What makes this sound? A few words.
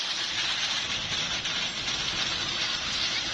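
kiddie train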